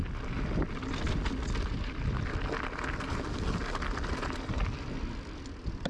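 Wind buffeting an action camera's microphone as a mountain bike rolls fast over dirt and gravel, with a low rumble of the tyres and scattered rattling clicks from the bike, a few sharper ones near the end.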